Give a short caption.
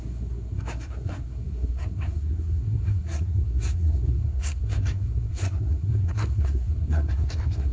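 Ink pen scratching across sketchbook paper in quick, irregular hatching strokes, over a low steady rumble.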